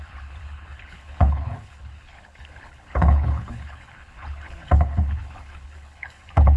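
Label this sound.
waves on hull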